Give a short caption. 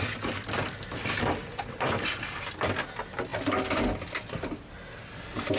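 Tap water running into a stainless steel sink as hands wash something under it.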